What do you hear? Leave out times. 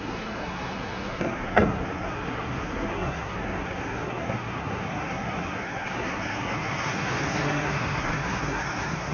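Ambulance van driving past on a wet road with no siren.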